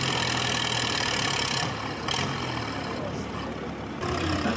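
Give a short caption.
Farmall pulling tractor's engine running hard at a steady speed as the tractor pulls down the track.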